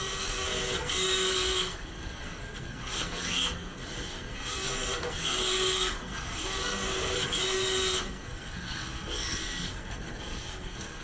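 The electric joint actuator in the homemade humanoid robot's right ankle whirs in a series of short bursts of a second or less, each a steady whine, as it pitches the foot down and back. The bursts stop about three quarters of the way through.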